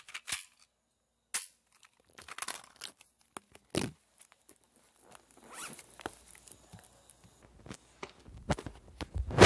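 Close handling noise: rustling and crinkling with scattered clicks and knocks, a sharp knock just before the end being the loudest.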